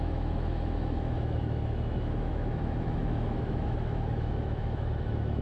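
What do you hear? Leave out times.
Tracker ATV's engine running steadily during a ride: a constant low drone with a thin whine above it, with no big revs or stops.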